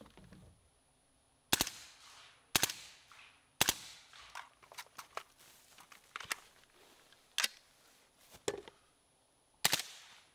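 Daniel Defense DDM4 ISR, an integrally suppressed .300 Blackout AR-15, firing single semi-auto shots about a second apart, seven in all, each a sharp crack with a short ring. Partway through, the shots pause for a magazine change, heard as a run of lighter clicks and rattles.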